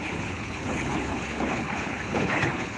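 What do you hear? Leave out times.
Heavy diesel trucks driving off a ferry across its steel ramp: engines running, with sharp clanks as wheels cross the ramp plates.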